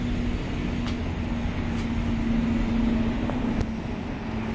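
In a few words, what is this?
RC plane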